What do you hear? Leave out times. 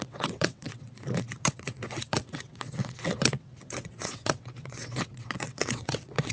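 A stack of 1993-94 Skybox Premium basketball trading cards flipped through by hand, one card slid off the front after another.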